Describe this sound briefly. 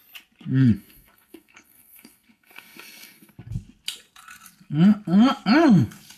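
Eating ribs: quiet chewing with small crunches and clicks.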